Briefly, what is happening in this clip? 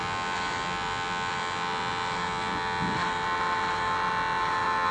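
Electric hair trimmer running with a steady buzz while its blade cuts outline lines into short hair at the nape, the cutting hiss shifting as it is drawn along.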